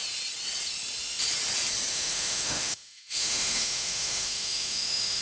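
Corded electric drill running with a small bit boring into a vending machine's lock to drill it out: a steady high whine and hiss. It stops for a moment about two and a half seconds in, then runs on.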